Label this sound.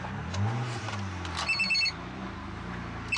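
car starter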